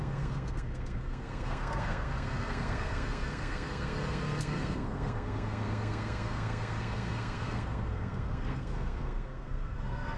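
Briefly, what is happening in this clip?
Seat Ibiza FR's 2.0 TDI common-rail diesel engine heard from inside the cabin under hard driving on track. Its note steps up and down several times as the car accelerates and slows, over continuous road and wind noise.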